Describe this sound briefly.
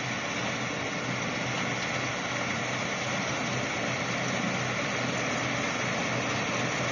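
Combine harvester running steadily as it cuts a rice crop: a continuous engine drone mixed with the noise of its cutting and threshing machinery.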